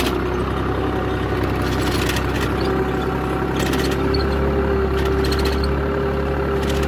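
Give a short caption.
Farm tractor engine running steadily under load while pulling a tine cultivator through soil, with now and then a short rattle or knock from the implement.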